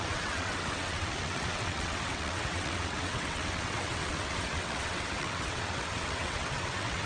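Steady, even rushing outdoor background noise with no distinct events.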